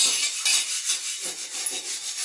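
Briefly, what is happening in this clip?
Dishes being scrubbed by hand at a kitchen sink: a quick, irregular run of rasping scrub strokes.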